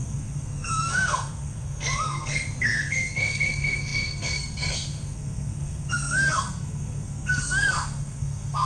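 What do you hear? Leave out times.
Asian koel calling: runs of short whistled notes that rise in pitch, repeated several times, with other small birds chirping higher between them, over a steady low hum.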